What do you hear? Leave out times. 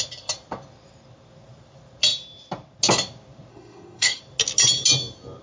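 Hand tools and metal hardware clinking and tapping against metal engine parts: irregular sharp clinks, some in quick clusters and some with a brief ring.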